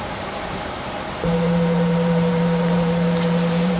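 A singing bowl struck once about one and a half seconds in, then ringing on steadily with a low hum and a clear higher tone above it. The strike signals the start of a short meditation session.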